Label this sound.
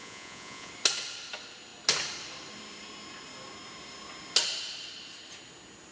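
knocking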